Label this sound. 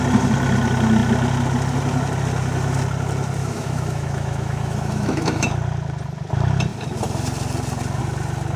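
tractor engine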